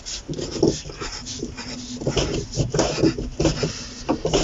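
Pencil scratching on drawing paper in a series of short, quick strokes.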